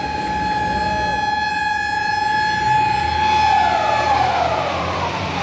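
Lifeboat hull sliding down the boathouse slipway on a launch, giving a loud steady high squeal with overtones. About three and a half seconds in, the squeal glides downward in pitch, over a broad rumble.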